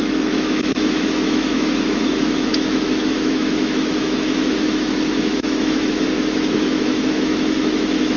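Vehicle engine idling: a steady, even hum with no change in pitch or loudness.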